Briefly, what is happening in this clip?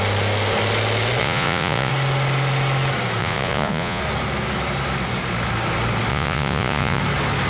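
Fendt diesel tractor pulling the weight-transfer sled under full load, its engine holding a steady, deep, loud note.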